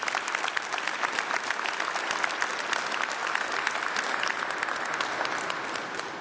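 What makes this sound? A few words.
applause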